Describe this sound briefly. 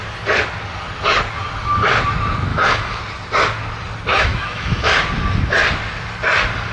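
Victorian Railways R class 4-6-4 steam locomotive R761 labouring up a 1-in-50 grade.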